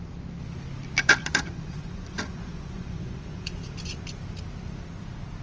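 Hard plastic and metal clicking and tapping as a clear acrylic plate with brass fittings is handled on a motorcycle cylinder head. There is a quick cluster of sharp clicks about a second in, a single click a second later, and a scatter of lighter clicks around three and a half seconds in, over a steady low hum.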